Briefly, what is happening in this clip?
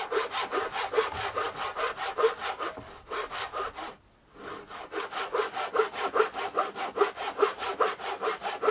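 Handsaw cutting through an old wooden board in quick, even back-and-forth strokes.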